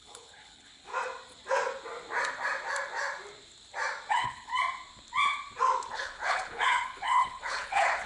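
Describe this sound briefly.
Close-up chewing and biting as a man eats grilled chicken and rice by hand, with small wet mouth clicks.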